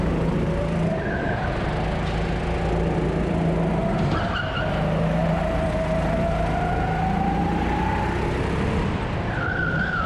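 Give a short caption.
Sodi 270cc single-cylinder four-stroke go-kart engine, heard onboard, revving up and dropping back again and again as the kart accelerates along the straights and lifts for the corners.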